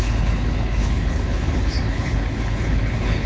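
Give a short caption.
Steady low rumble of the car carrier MV Serasi V's engines and machinery, heard aboard as the ship gets under way.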